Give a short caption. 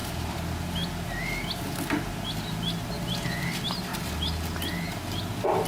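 Button quail chicks peeping.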